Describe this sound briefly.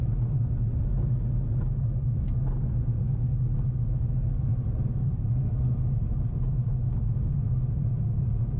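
A Cessna 152's four-cylinder Lycoming O-235 engine and propeller droning steadily, heard from inside the cockpit.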